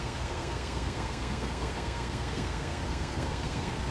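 Steady low hiss of room tone, with faint scratching of a pencil making small strokes on paper.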